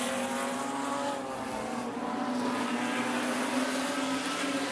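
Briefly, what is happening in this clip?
A pack of Super Stock speedway cars racing, their V8 engines running hard at high revs.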